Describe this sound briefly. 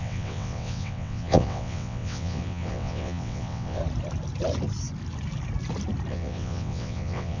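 Water lapping and trickling against the hull of a small paddled canoe moving over calm water, over a steady low rumble.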